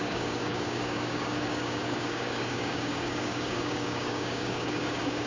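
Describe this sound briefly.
Vertical milling machine running steadily, its spindle turning a 4-flute end mill that is being hand-fed into a metal part: an even hum with a few constant tones.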